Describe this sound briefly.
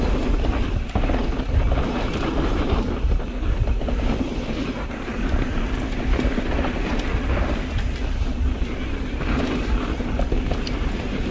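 Mountain bike riding fast down a dirt trail: tyres rolling on packed dirt and the bike rattling over bumps, with steady wind noise on the microphone.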